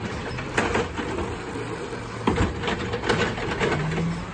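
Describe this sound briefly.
Peterbilt 520 automated side-loader garbage truck running while its hydraulic arm lifts a recycling cart, tips it over the hopper and sets it back down, with repeated knocks and clatter from the cart and arm.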